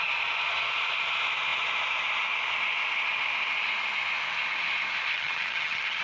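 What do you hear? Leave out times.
Brawa class 213 (V100) model diesel locomotive running on the layout track.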